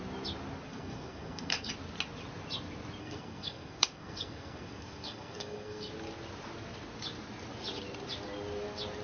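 A metal spoon clinking and scraping against a ceramic plate a few times while eating, the sharpest clinks about one and three and a half seconds in. Birds chirp repeatedly in the background.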